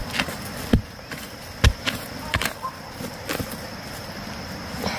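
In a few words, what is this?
chopping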